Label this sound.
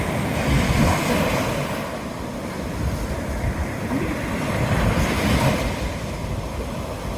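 ocean surf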